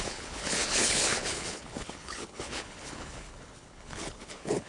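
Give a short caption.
Nylon fabric rustling and swishing as a sleeping bag is stuffed into its stuff sack.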